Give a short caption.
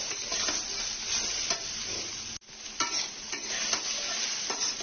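Grated cauliflower sizzling in oil in a kadai while a metal spatula stirs and scrapes it around the pan, being fried on medium heat until soft.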